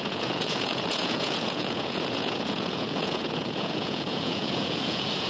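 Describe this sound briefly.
Steady, loud rushing noise from the soundtrack of a video artwork playing on a monitor.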